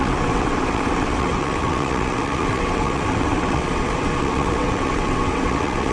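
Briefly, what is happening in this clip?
Steady cockpit noise of a jet in flight: an even rush of airflow and engine drone.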